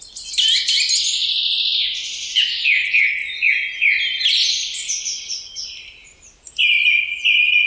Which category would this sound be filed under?
Sound effects > Animals